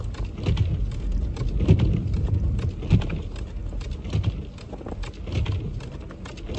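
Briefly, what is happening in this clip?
Car cabin noise while driving on a snow-covered road: a steady low rumble of tyres and engine.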